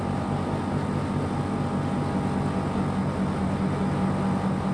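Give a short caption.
Outdoor unit of an R410A split air conditioner running in heat mode, its compressor and condenser fan going at a good speed. It gives a steady, unchanging hum with a strong low tone and a fainter higher tone.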